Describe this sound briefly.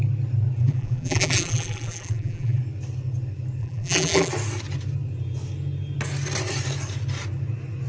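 Thick freezer frost being scraped by hand.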